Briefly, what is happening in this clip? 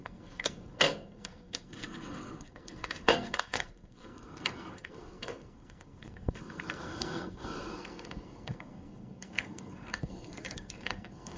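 Irregular small metal clicks, taps and scrapes from handling an aluminium quick-release clamp on a tripod head, with a knife blade pressing down the clamp's locking pin.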